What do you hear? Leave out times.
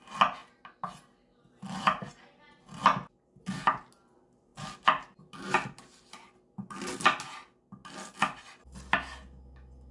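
Chef's knife chopping ginger and green chili on a bamboo cutting board: a run of sharp, irregular knife strikes on the wood.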